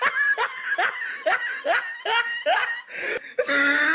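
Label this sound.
laughter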